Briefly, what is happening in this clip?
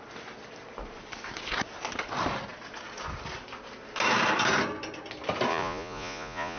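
Kitchen handling noises: scattered knocks, clinks and scrapes as a glass baking dish is handled.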